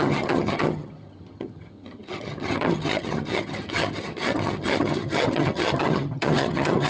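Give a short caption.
Handsaw cutting across a wooden floor plank.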